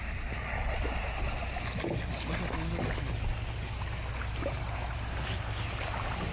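A bamboo fish trap being lifted out of shallow water beside a wooden boat: light water splashing and trickling, with one sharp knock about one and a half seconds in and a couple of lighter knocks a second later, over a steady low rumble.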